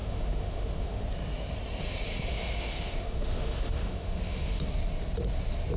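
A few faint clicks of a screwdriver turning out the cover screws of an outboard carburetor, over a steady low rumble and two stretches of hiss.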